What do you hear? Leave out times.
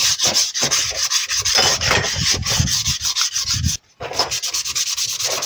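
Sandpaper being rubbed by hand over metal BMX parts in quick back-and-forth strokes, wet sanding to strip the old finish.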